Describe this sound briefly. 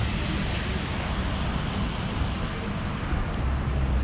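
A car on the road.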